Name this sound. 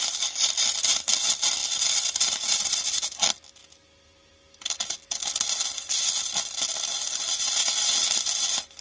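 MIG welder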